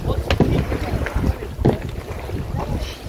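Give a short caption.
Gusty wind buffeting the microphone in low, surging rumbles, with faint voices underneath.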